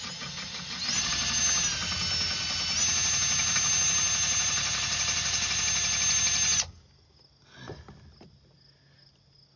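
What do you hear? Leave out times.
Cordless drill running in bursts as a bit is pressed into a hard steel shaft that it will not cut.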